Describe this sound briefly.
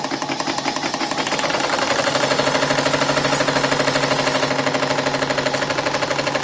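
Model horizontal single-cylinder steam engine running on steam, its exhaust and motion beating fast and hard like a machine gun.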